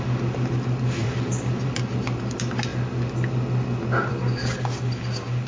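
Scattered light clicks and taps of small metal camera parts being handled as the Bolex D8L 8mm camera's mechanism plate is lifted out of its body, over a steady low hum.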